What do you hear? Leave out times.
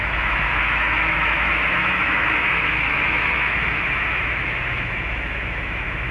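A steady hiss with a low rumble underneath, from a demolition grab excavator's diesel engine running at a distance.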